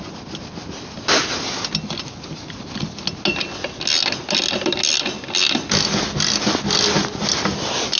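Ratcheting wrench tightening the nuts on a microwave antenna mount's adjustment bolts: a run of quick clicking strokes, about two to three a second, starting about four seconds in, after a faint scrape and a single click.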